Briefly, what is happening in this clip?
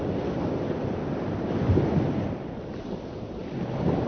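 Ocean surf: waves breaking and washing in with some wind.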